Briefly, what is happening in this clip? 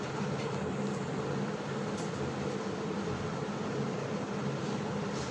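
Steady fan hum with an even hiss, and a few faint clicks.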